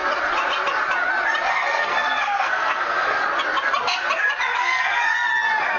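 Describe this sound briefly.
A flock of White Crested Black Polish chickens clucking and calling over one another in a continuous chorus, with roosters crowing among them.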